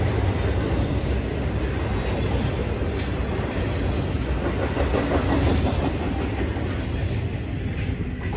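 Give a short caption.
Norfolk Southern freight train rolling past on the rails, its noise fading steadily as it moves off.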